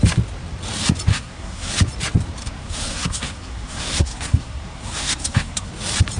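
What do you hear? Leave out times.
Chinese cleaver cutting into a watermelon radish: repeated crisp strokes.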